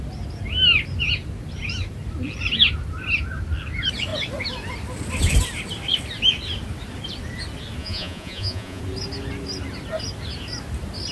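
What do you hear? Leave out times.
Small birds chirping.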